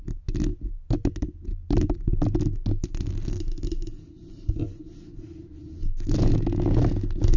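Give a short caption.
Long fingernails scratching and rubbing directly on a bare microphone's metal mesh grille, picked up loud and close with a heavy low rumble.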